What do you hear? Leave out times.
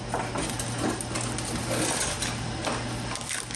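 Crinkling plastic and irregular clicks and knocks from raw salmon being unwrapped and placed into a ceramic bowl, over a steady low hum.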